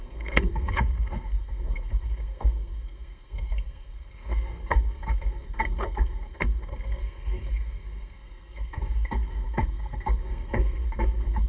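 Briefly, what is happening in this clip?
Wind rumbling on the microphone aboard a sailing yacht under way, with scattered clicks and knocks of gear.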